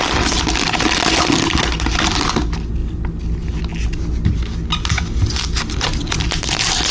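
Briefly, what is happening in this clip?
Wrapper of a Panini Absolute football fat pack being torn open and crinkled by hand, in spells of rustling.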